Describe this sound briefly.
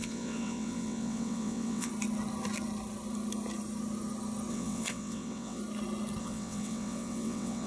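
Steady low electrical hum, with a few sharp clicks scattered through it.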